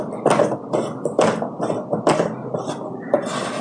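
Small sharp plastic clicks and knocks as the purifier's white plastic faucet tap is gripped and twisted in its collar on the top cover, about half a dozen spread irregularly, the loudest about a second in.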